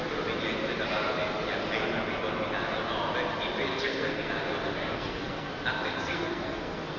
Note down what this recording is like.
Wednesday March 11 2020. Walking in San Salvario district to Porta Nuova railway station and back;, Turin the afternoon after emergency disposition due to the epidemic of COVID19. Start at 4:25 p.m. end at 5:01 p.m. duration of recording 36'12'', The entire path is associated with a synchronized GPS track recorded in the (kml, gpx, kmz) files downloadable here: